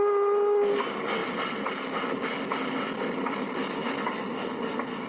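Steam locomotive whistle sounding one steady chord of several notes for about a second, then the continuous running noise of the train, on an old 1955 recording.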